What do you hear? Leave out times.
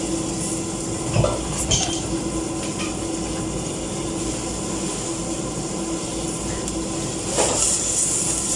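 A plate and utensils clinking and knocking against a stainless steel cooking pot a few times.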